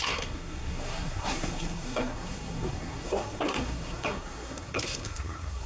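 Cooking oil heating in a nonstick frying pan, giving sharp, irregular ticks and pops, about nine of them, over a low steady rumble.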